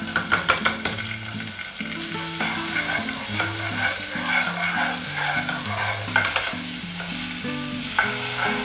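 Thai red curry paste sizzling in oil in a small non-stick pan while a spatula stirs and scrapes it. A few sharp clicks of the spatula against the pan come about half a second in.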